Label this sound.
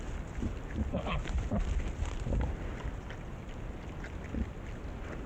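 hog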